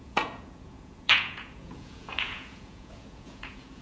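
Snooker shot: the cue tip clicks against the cue ball, and about a second later the cue ball hits the pack of reds with the loudest crack. Two further, softer clicks follow as the scattered balls strike each other.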